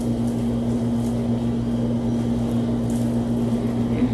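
Steady low electrical hum over a constant background noise, with a few faint brief rustles.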